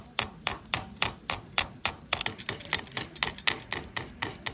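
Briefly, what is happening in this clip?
Metal tongs tapping a burning log in a steel fire bowl.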